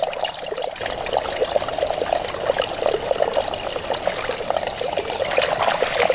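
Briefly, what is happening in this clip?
Water trickling and bubbling steadily.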